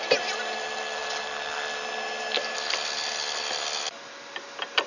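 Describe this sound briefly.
Horizontal mortising machine cutting into a red hardwood beam: a steady motor whine with a dense, irregular crackle of the bit chewing wood and throwing chips.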